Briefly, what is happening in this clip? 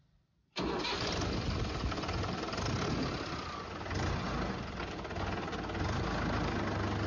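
Swaraj 843 XM tractor's three-cylinder diesel engine being started: a few clicks.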